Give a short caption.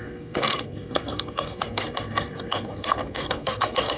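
Screwdriver turning a helmet accessory-rail screw.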